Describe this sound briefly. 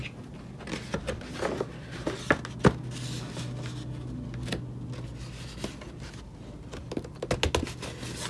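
Stiff 67 lb Neenah cardstock petals rustling and crinkling as they are bent and handled, with scattered light taps and scrapes of paper against paper and the cutting mat.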